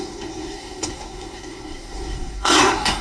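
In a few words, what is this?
idli steamer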